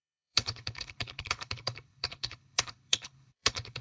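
Typing on a computer keyboard: a quick, uneven run of key clicks starting about half a second in, with a short pause near the end.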